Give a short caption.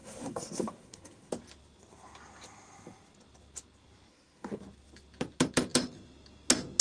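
A small hammer tapping a bolt head to flare a metal tube pin in a knife handle, pressed over a steel ball.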